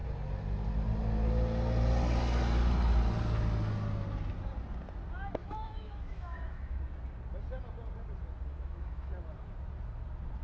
Kapetan Foufa, Ptolemaida, Greece - Parking spot
Αποκεντρωμένη Διοίκηση Ηπείρου - Δυτικής Μακεδονίας, Ελλάς, March 2022